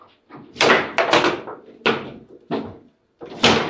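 Table football in play: sharp knocks and clacks of the ball being struck by the figures and the rods banging against the table, about six hard hits, with a quick run of three about a second in and a loud one near the end.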